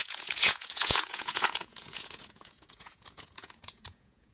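Foil wrapper of a 2015-16 Upper Deck Ice hockey card pack crinkling and tearing as it is pulled open, loud for the first second and a half or so. After that come only faint rustles and small clicks as the cards are handled.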